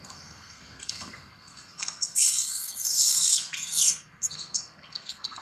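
Young macaque screaming in a string of sharp, high-pitched shrieks, starting about two seconds in: distress cries as an adult macaque attacks it.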